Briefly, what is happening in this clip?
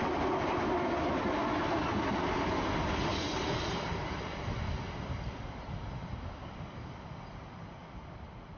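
ER2 electric multiple unit running past on the rails.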